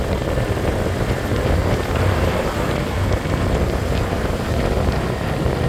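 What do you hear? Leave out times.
Motor scooter riding along: steady low engine and tyre noise under wind rush on the microphone.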